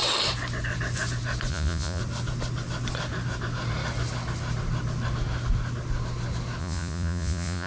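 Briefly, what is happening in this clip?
Dog panting steadily.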